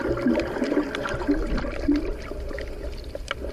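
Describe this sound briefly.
Underwater sound picked up by an action camera in its housing while snorkeling: muffled sloshing and gurgling water with many small scattered clicks and crackles.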